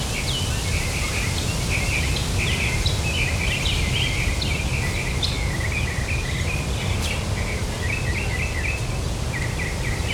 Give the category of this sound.
Sound effects > Natural elements and explosions